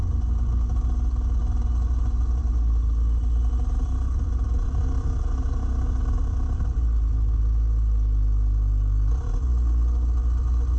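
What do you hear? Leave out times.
Rotax Max Evo 125cc single-cylinder two-stroke kart engine running steadily at low revs, close to the microphone.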